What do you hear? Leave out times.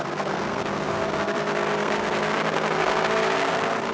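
Aprilia Tuono V4R's 65-degree V4 engine running at a steady cruise, heard under heavy wind and road rush on a low-mounted camera.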